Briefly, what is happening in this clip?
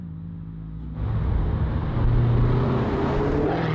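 Sports car engines accelerating away one after another, loud and close.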